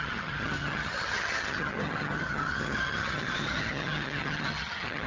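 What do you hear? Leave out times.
Traxxas TRX-4 Land Rover Defender RC crawler's electric motor and gears whining, the pitch wavering with the throttle, as its tyres crunch and scrabble over loose gravel, with wind on the microphone.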